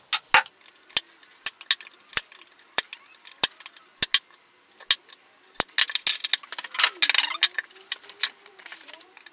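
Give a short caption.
Fret wire being hammered into a guitar fretboard with a fret hammer.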